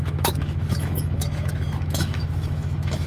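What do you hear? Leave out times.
A steady low mechanical hum with scattered clicks and knocks.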